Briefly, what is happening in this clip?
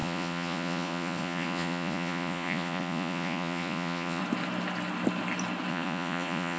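Hydroponic bucket's air pump running with a steady low hum while water bubbles faintly, a few small clicks from handling the plant.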